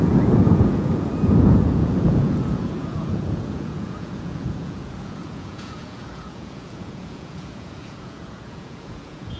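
A thunderclap breaking suddenly and rumbling, with a second, louder peak about one and a half seconds in, then dying away over several seconds into the steady hiss of rain.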